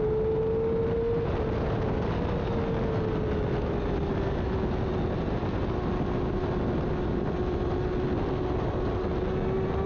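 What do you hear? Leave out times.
Yamaha R6 sport bike's inline-four engine held at high revs.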